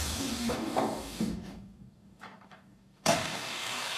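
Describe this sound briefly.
Pneumatic corner crimper for aluminium window frames: scattered metal knocks and clicks as the frame corner is handled and lifted out.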